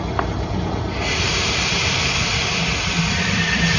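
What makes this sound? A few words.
hiss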